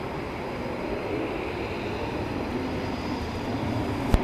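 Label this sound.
jet engine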